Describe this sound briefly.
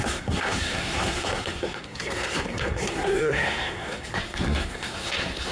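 Packaging being handled: rustling paper and plastic with scattered knocks and clicks.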